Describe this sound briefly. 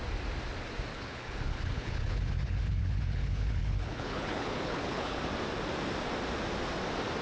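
Ladder Creek's whitewater cascades and falls rushing: a loud, steady roar of water over rocks.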